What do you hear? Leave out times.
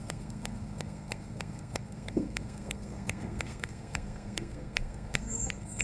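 Thinning scissors snipping through a Yorkshire Terrier puppy's leg hair.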